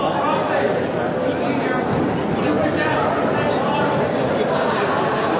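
Crowd of spectators talking and calling out, several voices overlapping, in a large echoing gym hall.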